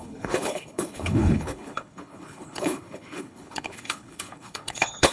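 Metal tools and engine parts clinking and clicking in scattered, irregular knocks while a motorcycle engine's exposed flywheel is worked on by hand. A short dull thump comes about a second in.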